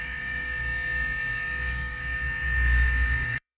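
Eheim air 100 diaphragm aquarium air pump running lying on its side on a smooth stone countertop: a steady buzzing hum with a high whine. It vibrates so strongly that it dances on the smooth surface, and it fails its owner's test for a quiet pump. The sound cuts off abruptly near the end and a low rumble follows.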